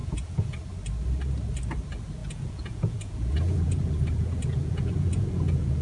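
Car engine and road rumble heard from inside the cabin in slow traffic, growing louder about three and a half seconds in as the car moves off. A light, regular ticking runs underneath, with two soft knocks in the first few seconds.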